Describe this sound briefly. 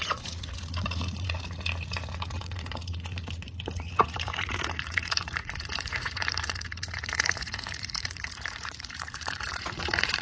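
Call ducks dabbling with their bills in a tub of water and chopped greens: a continuous patter of small wet splashes and bill clicks.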